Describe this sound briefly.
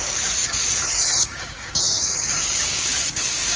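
Airless paint spray gun with a wide 415 tip spraying primer onto brick: a loud steady hiss, cut by brief trigger releases.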